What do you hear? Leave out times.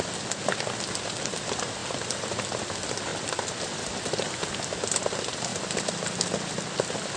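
Steady rain falling on a plastic tarp shelter: an even hiss dotted with many sharp ticks of single drops.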